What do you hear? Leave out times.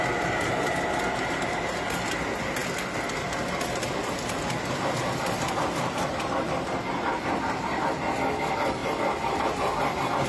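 Tinplate model trains running on metal track: a steady rumble with rapid clicking and clatter of metal wheels.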